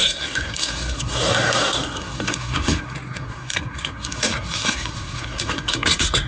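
Clicks, ticks and light rattles of a fuel filter's retaining clip and bracket being worked into place by hand, with a sharp snap at the start, over a steady low hum.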